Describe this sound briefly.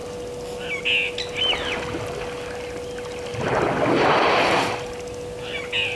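An African elephant swimming in a waterhole.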